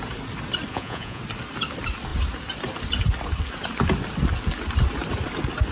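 Outdoor background of wind gusting on the microphone, with scattered faint ticks and taps.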